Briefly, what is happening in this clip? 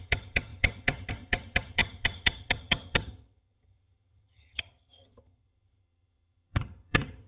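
A chisel struck over and over to chop dovetail waste out of hardwood.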